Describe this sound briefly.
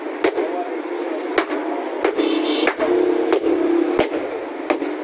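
Ice in a heavy black bag being pounded with a wooden mallet on cardboard over pavement to crush it.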